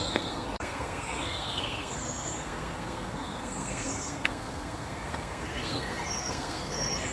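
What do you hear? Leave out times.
Wild birds chirping in short scattered calls over a steady outdoor hiss.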